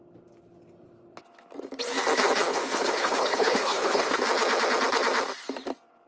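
Electric hand mixer switched on about one and a half seconds in, its motor running with a steady high whine while the beaters churn thick batter in a mixing bowl; it runs for about four seconds and stops.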